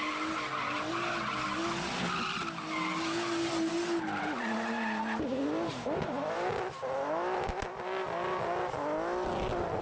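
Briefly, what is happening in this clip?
Drift car's engine revving hard while its rear tyres spin and squeal through a smoky slide.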